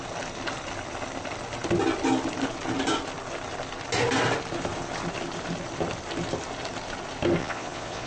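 Metal spoon stirring chopped water leaf into a pot of simmering soup, with a steady sizzle under it. A few sharp scrapes and knocks of the spoon against the pot come through, the loudest about halfway through and near the end.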